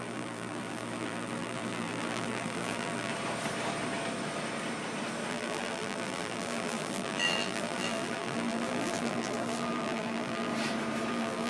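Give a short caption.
Steady mechanical hum of kitchen machinery: a constant low tone with a fainter, higher tone that comes and goes, and a few faint clicks.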